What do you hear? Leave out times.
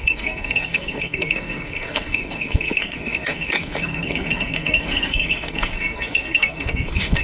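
Goats walking along a dirt path: scattered light clicks and patters of hooves and footsteps.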